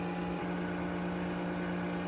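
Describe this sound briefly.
Frick sawmill running steadily with a constant engine-like hum.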